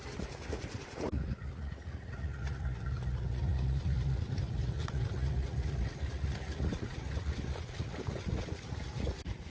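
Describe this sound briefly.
1951 Cadillac's V8 idling steadily with a low, even rumble.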